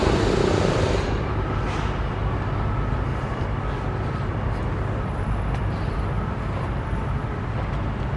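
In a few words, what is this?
road traffic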